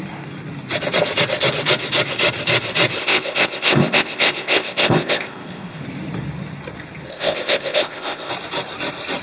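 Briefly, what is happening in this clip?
Raw potato being grated on a hand-held flat metal grater.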